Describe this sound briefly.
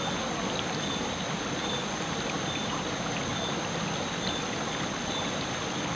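River water running steadily, with a steady high-pitched tone over it.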